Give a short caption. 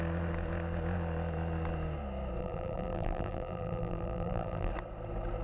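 Suzuki DR650's single-cylinder four-stroke engine running under way on a dirt road.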